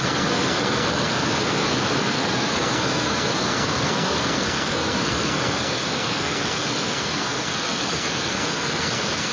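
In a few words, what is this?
rain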